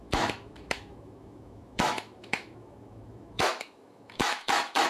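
Gas-powered gel blaster revolver, charged with R22 refrigerant gas, dry-firing blank shots with no gel balls loaded: sharp pops. The first three come a second or more apart, some followed by a lighter click, then four come in quick succession near the end.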